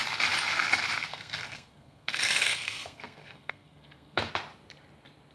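Small metal charms rattling as a hand stirs them in a plastic box, then a brief burst of clatter as a handful is tossed onto a hard tabletop, followed by a few sharp clicks as they settle.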